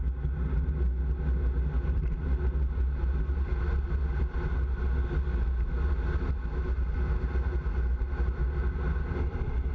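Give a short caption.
Steady, loud rush of wind over the microphone of a handlebar-mounted camera, with tyre noise on asphalt from a bicycle descending fast.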